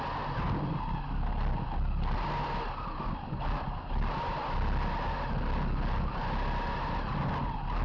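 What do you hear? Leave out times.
Onboard sound of a 1:8 scale radio-controlled racing car lapping a track: its motor runs loud and high-pitched at high revs, with a few brief dips in level.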